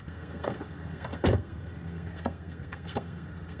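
A hand knocking and pressing on a Tesla Model 3's charge port door that won't open: several short knocks, the loudest about one and a half seconds in, over a steady low hum.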